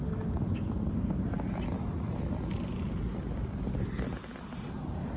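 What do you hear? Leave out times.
Steady chorus of late-summer insects, a high continuous chirring, over a low, uneven rumble.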